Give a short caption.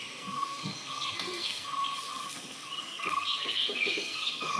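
Forest birdsong: many birds chirping.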